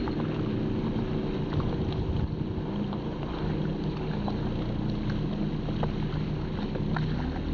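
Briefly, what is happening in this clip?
Boat motor running steadily at low speed, a constant hum whose pitch shifts slightly now and then.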